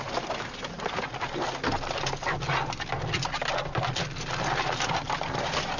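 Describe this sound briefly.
Live Dungeness crabs clicking and clattering, their hard shells and legs knocking against each other, the wire crab pot and a plastic garbage can as they are handled and dropped in. Irregular hard taps throughout, over a steady low hum.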